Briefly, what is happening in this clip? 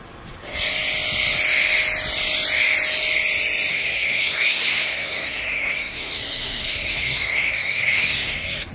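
Pressure washer jet spraying.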